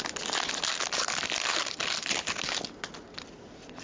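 A trading-card pack wrapper crinkling and tearing as it is ripped open by hand, in a dense run of crackles that dies away about two and a half seconds in.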